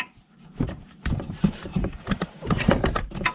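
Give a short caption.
Hand tools working on a car's steering tie rod: irregular metallic clicks, knocks and scrapes of wrenches and a ratchet on the tie rod end nut.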